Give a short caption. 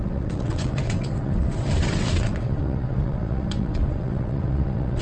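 Paper towel rustling and crinkling as it is handled and spread on a wooden cutting board.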